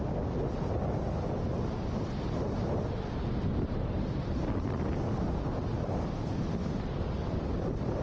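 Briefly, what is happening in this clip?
Wind rushing over the microphone of a skier's camera during a fast descent, a steady loud rumble, with skis hissing and scraping over packed groomed snow.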